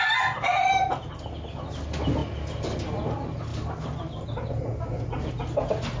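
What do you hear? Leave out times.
Ayam ketawa (Indonesian laughing chicken) roosters crowing.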